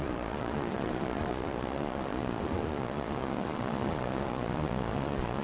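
Surf washing onto a sandy beach: a steady rush of small breaking waves.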